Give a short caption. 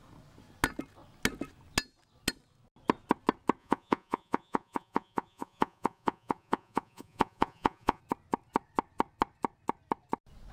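Steel cleaver striking a wooden chopping board while mincing garlic: a few separate knocks.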